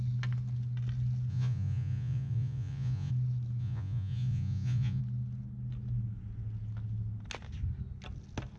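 A steady low hum that drops slightly in pitch about six seconds in and fades out a second later, with scattered sharp clacks of hockey sticks and puck on the concrete rink.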